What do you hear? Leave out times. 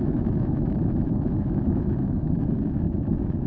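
Steady low rumble at an erupting fissure volcano with lava fountaining from its vents, even throughout with no distinct bangs or bursts.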